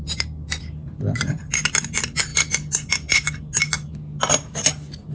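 A metal spoon stirs and scrapes melted margarine and beaten egg in a small glass bowl, clinking against the glass. It makes a quick run of sharp clicks that gets dense about one and a half seconds in and stops shortly before the end.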